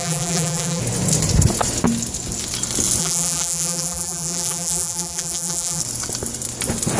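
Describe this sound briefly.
Bacon-wrapped grilled cheese sizzling in hot bacon grease in a frying pan.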